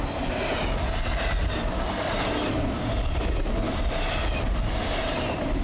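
Double-stack intermodal container train's well cars passing close at speed: a steady, loud rumble and clatter of steel wheels on the rails, swelling about once a second as each set of wheels goes by.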